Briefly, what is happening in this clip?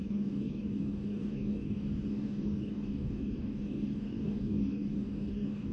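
Boeing 777-200LR's GE90 jet engine heard from inside the cabin.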